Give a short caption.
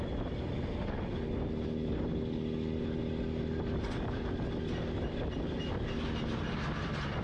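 Gooseneck trailer being towed on a paved road: steady tire, road and wind noise.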